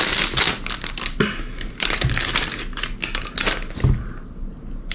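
Packaging crinkling and rustling as an item is unwrapped by hand: dense crackling at first, thinning to scattered crackles and clicks after about two seconds.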